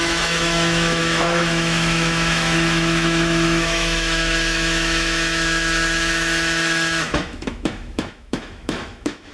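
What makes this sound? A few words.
immersion blender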